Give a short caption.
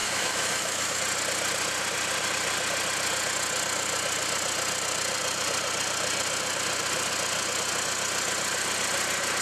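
Freshly overhauled Perkins 1104D four-cylinder turbo diesel engine, fitted with a replacement Bosch fuel pump, running steadily at idle.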